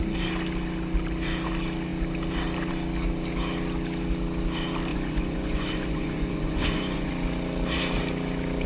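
Muddy pond water sloshing and splashing around a chest-mounted action camera as its wearer wades through, under a steady low hum.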